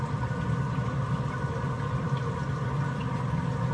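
Steady hum of a Pit Boss 1150PS pellet smoker's combustion fan running, a low drone with faint thin whines above it.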